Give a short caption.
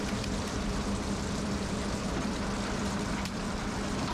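Silage bale wrapping machine running: a steady mechanical drone with a constant low hum.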